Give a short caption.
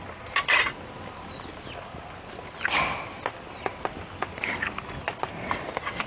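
Hen's eggs being cracked on a metal kadai: a series of sharp taps and clicks of shell on metal, with short scraping sounds as the shells are pulled apart.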